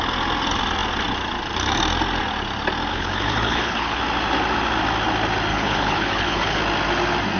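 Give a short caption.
Kubota tractor's diesel engine running steadily under load as it pushes soil with a front dozer blade.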